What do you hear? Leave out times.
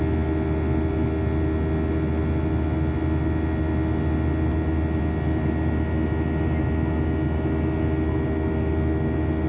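Airliner cabin noise in flight.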